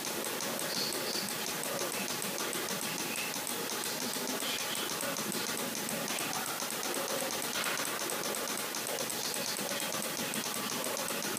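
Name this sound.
ticking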